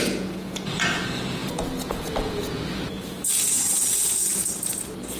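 White sesame seeds sprinkled by hand into a stainless steel bowl of dough: a loud, dense hiss of falling seeds lasting about a second and a half, starting a little past halfway. Before it come light clicks and taps of fingers working in the bowl.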